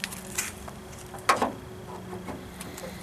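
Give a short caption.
Scattered light clicks and rattles of hands handling wires and plastic parts in a car's engine bay.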